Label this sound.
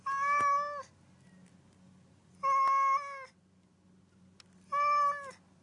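cat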